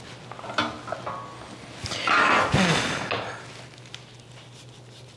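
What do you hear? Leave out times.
Wooden parts and tools being handled on a workbench: a few faint clicks.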